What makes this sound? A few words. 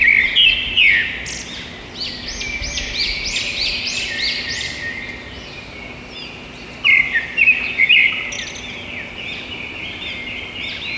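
bird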